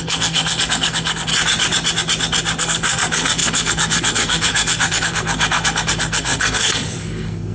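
A coin scratching the coating off a paper scratch-off lottery ticket in rapid back-and-forth strokes, several a second, which stop about three-quarters of the way through.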